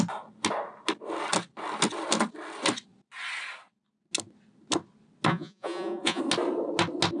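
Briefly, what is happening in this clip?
Small magnetic balls clicking sharply as they snap onto one another in quick, irregular runs. Between runs come stretches of balls rubbing and rolling against each other.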